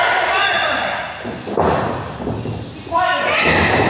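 Heavy thuds on a wrestling ring's mat and boards as two wrestlers stomp and grapple, two sharp ones near the middle and about three seconds in, with voices calling out over them.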